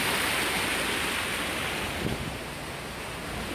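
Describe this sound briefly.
A small rocky stream rushing and cascading over boulders, a steady loud rush of white water.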